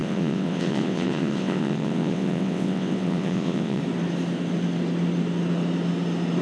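R211A subway train running: a steady rumble with a constant low hum that does not rise or fall.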